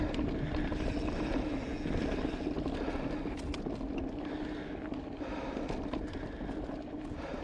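Mountain bike rolling along a dry dirt singletrack: tyres running over the dirt and the bike rattling and clicking over bumps, over a steady hum.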